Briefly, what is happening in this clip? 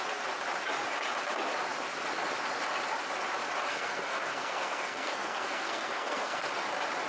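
A train running along the track.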